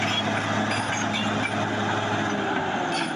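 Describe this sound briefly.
Caterpillar D6R XL bulldozer's diesel engine running steadily under load while it pushes soil.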